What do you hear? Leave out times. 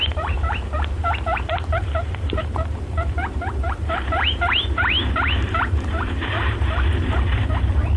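Brown hare squeaking and chattering: rapid runs of short, sharp high squeaks, over a low steady hum.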